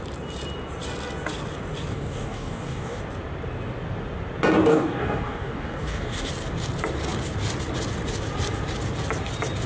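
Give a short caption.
Stone pestle pounding dried red chillies and whole spices in a stone mortar.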